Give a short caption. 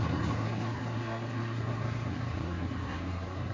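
Wood-Mizer LT40 portable band sawmill running at full speed with its band blade sawing a cherry log.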